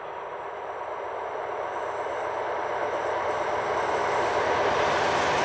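Spitzke V 100 diesel-hydraulic locomotive approaching with a train of track-maintenance wagons. The engine and the wheels on the rails grow steadily louder as it nears.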